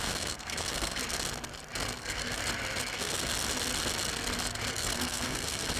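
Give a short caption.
RC car's running gear heard from on board while driving fast, a steady noisy rattle of motor, drivetrain and tyres.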